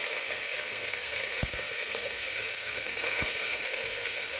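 Chopped garlic and ginger sizzling steadily in hot mustard oil with cumin seeds, frying toward light golden brown in an open aluminium pressure cooker. Two faint clicks come about one and a half seconds in and again past three seconds.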